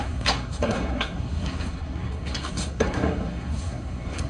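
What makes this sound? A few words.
shop press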